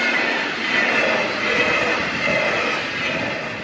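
A train passing at speed: a steady rush of wheel and rail noise with a faint high whine over it, easing slightly near the end.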